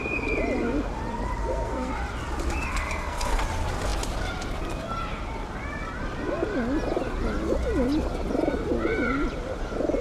Mostiček nad Kornom, Nova Gorica, Slovenija - Pogovor ob pticah
Two older folks talking about the birds surrounding them.
Nova Gorica, Slovenia, 7 June 2017